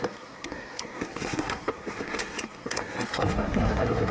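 A scatter of sharp clicks, then about three seconds in the starter of a cold Ford Thunderbird begins cranking the engine, which does not fire. The owner suspects the fuel pump, which he can't hear running.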